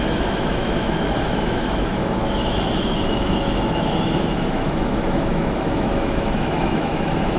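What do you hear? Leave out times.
Steady low rumble and hum inside the cabin of an MTR C-train standing short of its stopping position.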